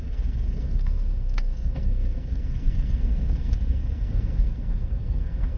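Low, steady rumble of a Mahindra Scorpio on the move, engine and road noise together, with two sharp knocks about one and a half and three and a half seconds in.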